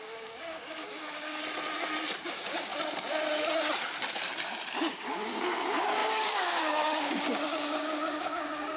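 Electric RC mini boat's motor running at speed across the water, a whine that bends up and down in pitch as it turns. It grows loudest about three and a half to six and a half seconds in as the boat passes close, then eases off.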